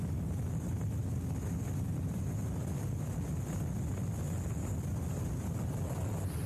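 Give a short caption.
Motorcycle ridden steadily along a gravel road: a constant engine drone mixed with wind rush on the microphone.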